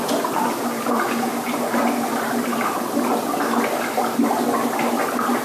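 Dry ice sublimating in a bucket of hot water: a steady, irregular bubbling and gurgling with a few sharper pops.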